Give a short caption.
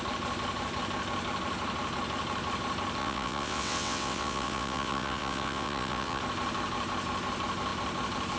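Diesel city transit buses idling at the curb, a steady engine note with a constant whine over it and a few short hisses of air.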